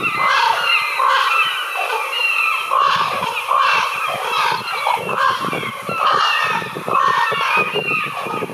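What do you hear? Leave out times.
A group of ravens calling without pause, many short calls overlapping one after another.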